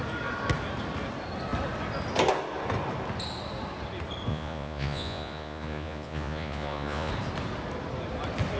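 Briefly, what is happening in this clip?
Basketball game in a large echoing gym: a basketball bouncing on the hardwood floor now and then, a few short high sneaker squeaks, and voices of players and onlookers throughout.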